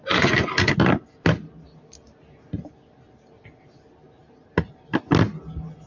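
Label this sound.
rubber stamp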